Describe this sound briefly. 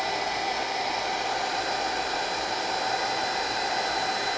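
Handheld craft heat gun switched on, spinning up and blowing steadily with a motor whine.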